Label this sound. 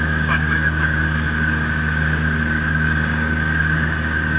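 aircraft engine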